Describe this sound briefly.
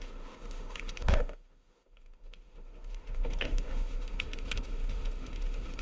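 Band-powered speargun fired underwater.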